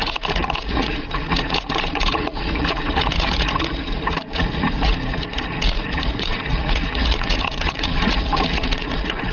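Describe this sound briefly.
Mountain bike riding fast along a dirt singletrack: tyres crunching over dry twigs and forest debris, with a constant clatter of small knocks and rattles from the bike over the rough ground, and a steady low wind rumble on the microphone.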